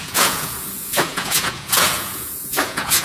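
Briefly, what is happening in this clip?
Pneumatic reinforcing-mesh welding machine working.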